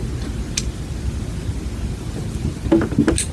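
A few faint clicks as a Dremel quick-connect attachment is tightened down by hand, over a low room rumble. The clicks are sharper and closer together near the end.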